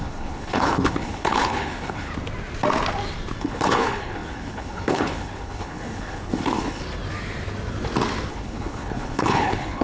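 Tennis rally: a serve about half a second in, then a ball hit back and forth with rackets, about eight sharp strikes at a steady pace of one every second or so.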